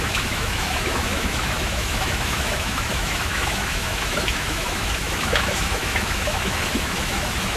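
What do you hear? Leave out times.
Steady rush of flowing water, even and unbroken.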